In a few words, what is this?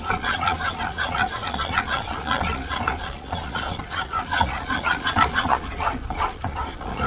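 spoon stirring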